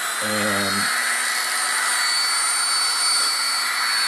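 Dremel rotary tool running free at a steady high speed, giving a high-pitched whine.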